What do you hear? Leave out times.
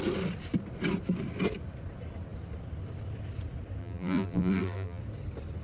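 Wet cement mortar scooped up and slapped into a wooden mould by hand: three short bursts of scraping and sharp knocks over a steady low rumble.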